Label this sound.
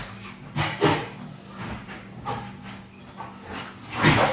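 dog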